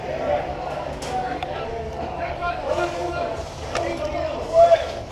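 Indistinct voices of people talking nearby, with a louder burst about four and a half seconds in.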